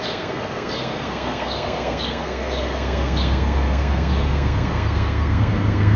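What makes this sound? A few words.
vehicle engine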